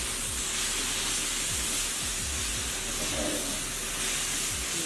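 Onion-tomato masala frying in oil in a large kadai, a steady sizzle as ground chili-coriander powder is stirred in with a metal spatula, with occasional light scrapes of the spatula on the pan.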